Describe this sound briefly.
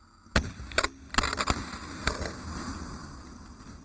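Explosive charges blowing up a Vizio LCD television.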